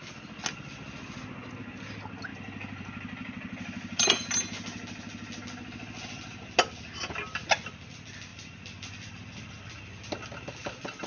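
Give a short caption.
Sharp metal clinks and taps as a tractor engine's filter canister and its fittings are handled and worked by hand.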